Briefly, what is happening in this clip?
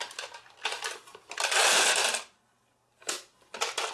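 Glass marbles clinking and rattling against each other and the plastic bin of a toy garbage truck as the truck is handled, in two spells of dense clicking with a short pause between.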